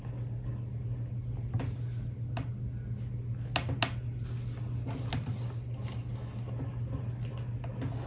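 Ballpoint pen drawing along a plastic ruler on notebook paper, with a few short light clicks as the ruler and pen are handled, over a steady low hum.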